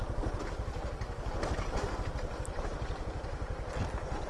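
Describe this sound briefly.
Motorcycle engine running steadily under way, a low even rumble.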